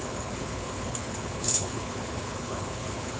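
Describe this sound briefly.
Click-type torque wrench tightening a motorcycle cylinder-head bolt.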